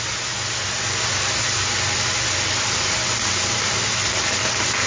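Broccoli stir-fry sizzling steadily in a kadai while it sits unstirred, with a couple of faint ticks in the second half.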